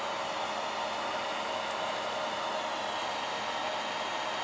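The cooling fans of a large 3D printer running: a steady, even whir with a constant hum in it.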